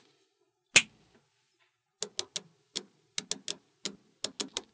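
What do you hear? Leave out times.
Small metal magnetic balls clicking as they snap together, many sharp clicks in irregular runs, with stretches of rattling as rows of balls are pressed into place.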